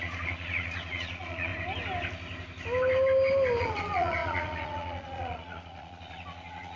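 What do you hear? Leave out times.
Young chickens, about six weeks old, peeping and cheeping continuously in short high notes.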